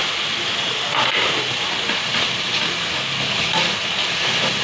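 Onion, garlic and chicken sizzling in hot oil in a non-stick kadai, with a slotted spatula scraping through the food against the pan a few times: right at the start, about a second in, and again near the end.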